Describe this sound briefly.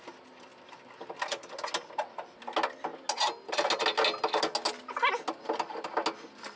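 Irregular metallic clicking and rattling from a hand tool working at the carriage and apron of a Boxford metal lathe, with quick clusters of clicks as a stuck part is worked at.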